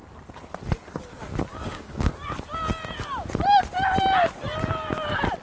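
Young rugby players calling and shouting to each other across the pitch during open play, including one longer held call about halfway through, with scattered low thuds of running feet on grass.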